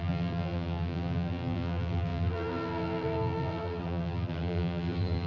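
A horn sounds once for about a second and a half, about two and a half seconds in, over a steady low engine rumble.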